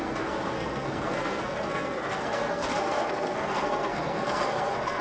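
Roller coaster train and track machinery of Intimidator 305 clattering and clicking steadily as the train moves along its track.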